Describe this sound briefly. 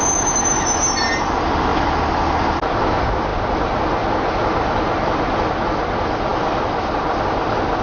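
A Class 45 'Peak' diesel-electric locomotive with a twin-bank Sulzer engine runs steadily as it comes into the platform and passes close by.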